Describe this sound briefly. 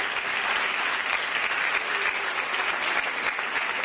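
Theatre audience applauding, a dense, steady round of clapping that keeps up without a break.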